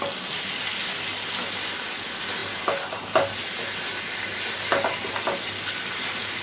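Chicken pieces with onion and tomato sizzling in hot oil in a nonstick frying pan, stirred with a plastic spatula that scrapes against the pan a few times, around two and a half and four and a half seconds in.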